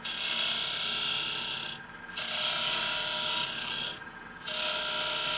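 A file scraping against a wooden ring blank spinning on a small wood lathe, in strokes of about two seconds with three short breaks as the tool is eased off. The lathe motor hums faintly and steadily underneath.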